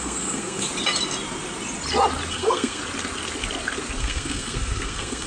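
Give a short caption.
Dishes being washed by hand.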